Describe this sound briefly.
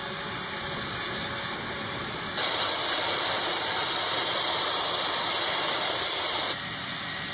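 A-10 Thunderbolt II's twin turbofan jet engines running on the ground: a loud, steady jet roar with some whine.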